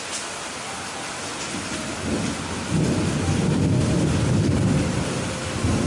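Steady rain hiss with a low rolling rumble of thunder that builds about two seconds in, is loudest in the middle, and swells again near the end.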